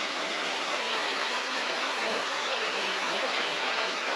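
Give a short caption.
Creek water running over a rocky riffle.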